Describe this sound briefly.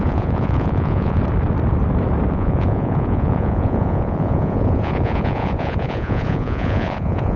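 Wind rushing over the microphone from a moving vehicle's window, with road and vehicle noise underneath. It is a loud, steady roar of noise.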